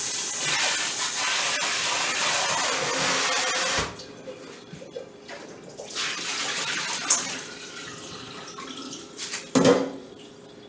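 Kitchen tap running water into a metal cooking pot as it is rinsed out in a stainless sink. The water stops abruptly about three and a half seconds in and runs again briefly a couple of seconds later. Near the end there is a single sharp knock.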